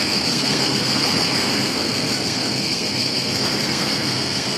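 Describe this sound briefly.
Steady, high-pitched, unbroken chorus of cicadas.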